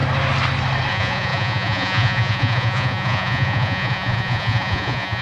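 Diesel locomotive hauling a passenger train, its engine giving a steady low drone with a fast, even throb.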